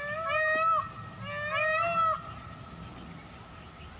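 Indian peafowl (peacock) calling: two loud calls about a second apart, each made of two notes that rise and fall in pitch. The calls end about two and a half seconds in.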